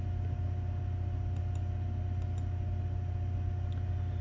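Steady low electrical hum and a faint steady tone from the recording setup, with a few faint short clicks a little after the middle.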